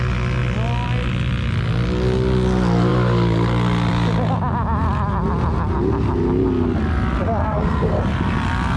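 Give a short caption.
ATV engines revving hard in deep mud, pitch climbing and falling in repeated surges.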